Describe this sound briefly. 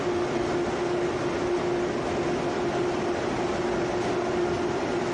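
Amtrak Northeast Regional stainless-steel passenger cars rolling past on the platform track.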